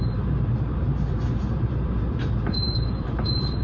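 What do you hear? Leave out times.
Crock-Pot Express electric pressure cooker's control panel beeping as its push buttons are pressed.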